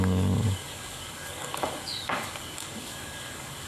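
Sharp plastic clicks and knocks as a new Royce reciprocating saw is turned over and handled, the loudest about two seconds in, after a brief low hum at the very start.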